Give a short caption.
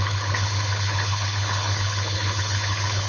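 A pot of rice, potatoes and tomatoes in water bubbling as it comes to a full boil, a steady hiss with fine popping, over a steady low hum.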